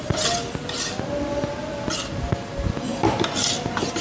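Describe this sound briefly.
Metal spoon stirring runny batter in a plastic bowl: runs of quick scraping strokes against the bowl, with a few light taps.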